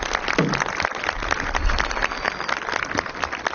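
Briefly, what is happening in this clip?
Crowd applauding, a dense patter of clapping that gradually thins out.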